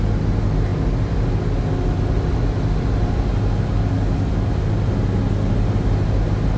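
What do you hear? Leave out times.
Steady low drone of a fishing processor vessel's engines and deck machinery.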